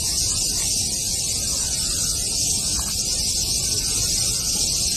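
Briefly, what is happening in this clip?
Steady chorus of cicadas, a dense high-pitched hiss that never lets up, over a low rumble.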